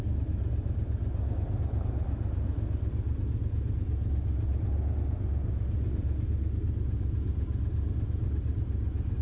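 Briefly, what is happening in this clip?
Triumph Bobber's 1200 cc parallel-twin engine idling steadily with a low rumble, breathing through the stock exhaust with a Motone X-pipe and a DNA air filter.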